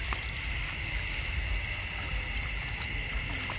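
Outdoor night ambience: a steady high-pitched chorus of night insects over a low rumble of wind on the microphone, with a few faint clicks.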